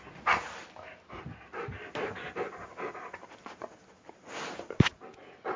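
A labradoodle panting hard in uneven bursts while tearing at its dog bed, with one sharp knock about four and a half seconds in.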